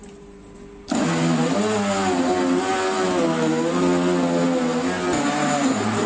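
Silver Crest SC-1589 heavy-duty blender motor starting suddenly about a second in and running at high power, chopping a full jug of onion chunks. Its pitch wavers, dipping and rising as the blades work through the load.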